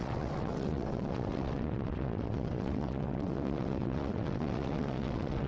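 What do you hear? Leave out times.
Steady, loud wind noise buffeting the microphone. It runs without a break or change.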